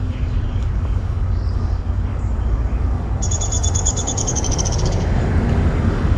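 A bird calls a rapid, evenly pulsed trill about three and a half seconds in, lasting under two seconds, with a few faint short chirps elsewhere, over a steady low rumble.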